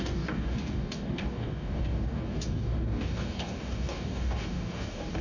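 Light metallic clicks at uneven spacing from a hand ratchet turning a bumper bolt.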